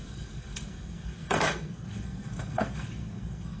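Handling noises while potting plants: a faint click, then one sharp knock about one and a half seconds in, and another smaller click near the end, over a low steady background.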